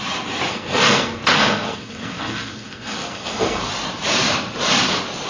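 Scraping and rubbing noises in several swells, with one sharp knock about a second in.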